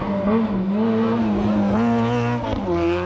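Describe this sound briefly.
Rally car at full throttle on a special stage, its engine note rising and falling through the gears as it approaches and passes.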